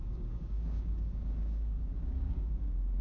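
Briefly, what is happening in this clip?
Steady low rumble of a 2003 Subaru Forester driving, picked up by a camera mounted on the outside of the car, so wind and road noise dominate.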